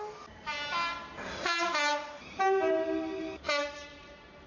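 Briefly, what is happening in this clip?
A rapid series of British train horns from several different trains, mostly two-tone blasts that alternate a higher and a lower note, with some single held notes. The blasts come in short clips that are cut off abruptly one after another.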